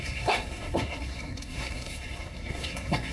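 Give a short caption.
A group of young puppies eating together from one pile of food: eating noises with a few short sharp sounds scattered through.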